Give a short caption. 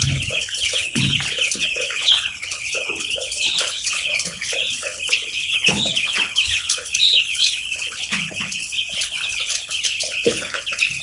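A large flock of six-day-old broiler chicks peeping continuously, many high cheeps overlapping into a steady chorus.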